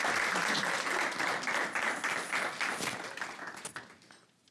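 Audience applauding, the clapping thinning out and fading away about four seconds in.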